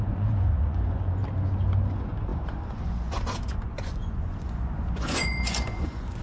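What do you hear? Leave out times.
Footsteps on a concrete walkway over a low, uneven rumble on a body-worn camera's microphone.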